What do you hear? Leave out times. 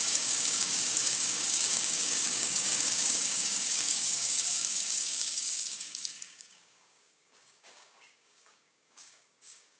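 Bicycle wheel, chain and DC motors spun up by hand-cranking the pedals, running as a homemade generator.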